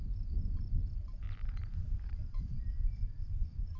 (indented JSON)
{
  "title": "loading... - Hrose in the mountain",
  "date": "2021-05-23 14:32:00",
  "description": "A horse with a bell on its neck is eating grass up in the Balkan mountain while some flies keep it company. Recorded with a Zoom H6 with the X/Z microphone.",
  "latitude": "42.95",
  "longitude": "24.28",
  "altitude": "1171",
  "timezone": "Europe/Sofia"
}